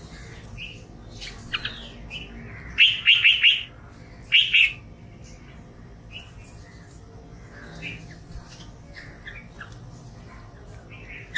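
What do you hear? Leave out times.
Red-vented bulbuls and common mynas calling: scattered short chirps and squawks.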